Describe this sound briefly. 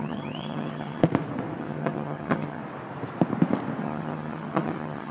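Aerial firework shells bursting: about nine sharp bangs at uneven intervals over a steady background noise.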